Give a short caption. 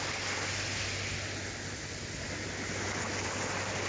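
Small Mediterranean waves breaking and washing up a sandy beach.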